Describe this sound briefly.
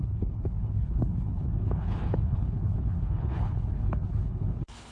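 Car cabin noise while driving in heavy rain: a steady low road rumble with scattered sharp ticks of rain on the windscreen.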